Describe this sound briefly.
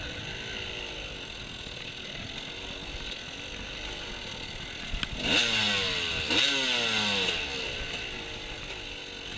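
Off-road dirt bike engine being ridden hard, revving up and falling back again and again.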